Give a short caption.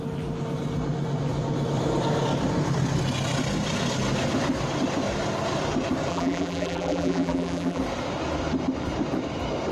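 Passenger train passing close by on the next track.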